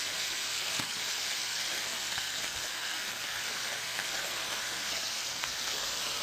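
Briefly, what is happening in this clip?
Green firework fountain burning.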